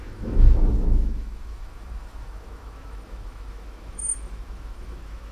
quiet doors, and cricket, getting more distant and silent with nearby autumn